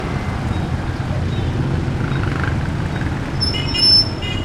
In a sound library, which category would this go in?
Soundscapes > Urban